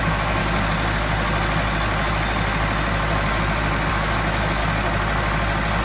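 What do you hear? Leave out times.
Steady, unchanging drone of the high-pressure pump engine feeding a water jet that washes substation insulators, with a low hum and an even hiss of spray over it.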